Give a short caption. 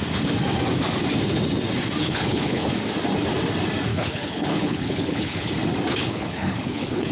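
Passenger train coach running along the track, heard from its open door: a steady rumble of wheels and running gear with a continual clickety-clack over the rail joints.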